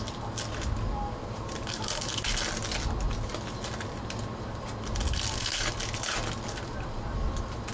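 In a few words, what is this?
card pack wrapper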